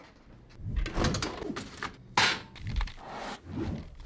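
Thuds, knocks and rustling from a person moving about and handling things, starting about a second in, with one loud sharp noise about two and a half seconds in.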